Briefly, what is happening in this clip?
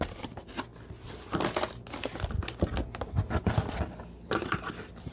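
Cardboard box being torn open along its tear-strip flap, with the plastic wrappers of the instant ramen packets inside crinkling as a hand moves them, in several spells of tearing and rustling.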